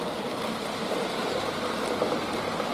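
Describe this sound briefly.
Fleischmann BR 151 model electric locomotive and its freight wagons rolling along model railway track: a steady, rain-like rushing clatter of small wheels on rails.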